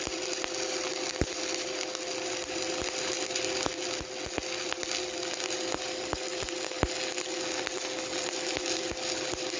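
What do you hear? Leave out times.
Stick (shielded metal arc) welding arc burning steadily with a continuous crackle and frequent sharp pops, over a steady tone.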